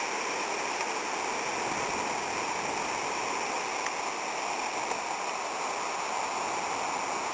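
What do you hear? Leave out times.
Steady rushing and churning of the flood-swollen Arkansas River's muddy current, mixed with wind blowing across the microphone.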